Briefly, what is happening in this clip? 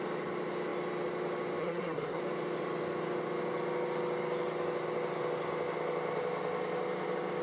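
Horizontal boring mill running steadily.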